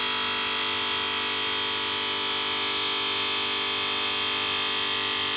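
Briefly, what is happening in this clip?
OMC Titan 3500 five-axis CNC bridge saw cutting a bevel along a stone slab with its tilted diamond blade: a loud, steady high whine.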